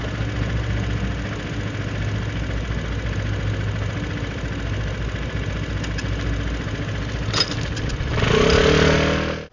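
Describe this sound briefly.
Road vehicle engines at a railway level crossing: a steady low idle.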